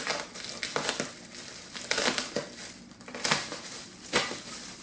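Bubble wrap and plastic packaging crinkling as a parcel is handled and unwrapped by hand, in irregular crackles and rustles.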